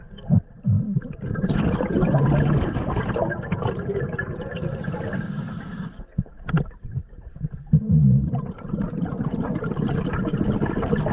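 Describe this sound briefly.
A diver breathing through an open-circuit scuba regulator underwater, heard close up: long stretches of exhaled bubbles rumbling and gurgling past the mask, broken by short hissing inhalations through the regulator.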